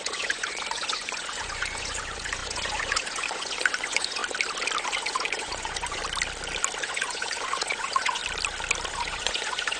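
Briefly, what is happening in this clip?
Small indoor fountain's water trickling and splashing steadily, with many small drips.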